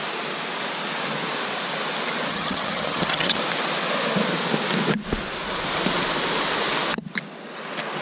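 Steady rush of a fast-flowing river, with a few sharp crackles of twigs and brush being pushed aside about three and a half and five seconds in. The sound briefly drops out twice in the second half.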